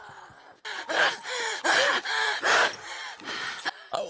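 A woman's strained gasps and grunts, about four loud, heaving breaths in quick succession, from a film's soundtrack.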